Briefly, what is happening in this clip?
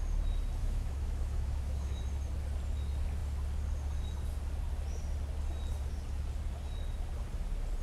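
Gently flowing creek water with birds chirping.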